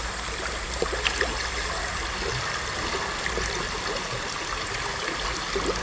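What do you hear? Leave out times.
A shallow river running over rocks: a steady rushing hiss of flowing water.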